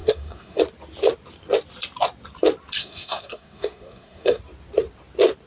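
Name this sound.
chewing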